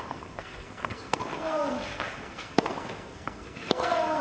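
Tennis rally on a clay court: four sharp racquet-on-ball strikes about a second and a half apart, as the ball goes back and forth. Two of the strikes are followed at once by a short vocal grunt that falls in pitch, from the player hitting them.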